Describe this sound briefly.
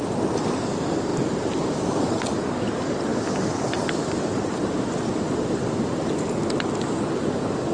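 Swift river water rushing steadily, with a few faint clicks.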